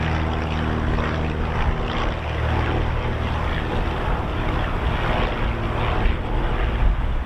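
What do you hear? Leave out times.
Light single-engine propeller plane flying low past.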